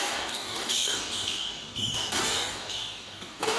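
A squash rally: sharp knocks of the ball off the rackets and the court walls, several times, echoing in the enclosed court, with short high squeaks of the players' shoes on the wooden floor between the shots.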